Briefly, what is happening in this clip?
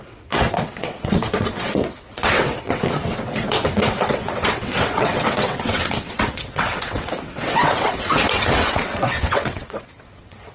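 Cardboard shipping box being unpacked by hand.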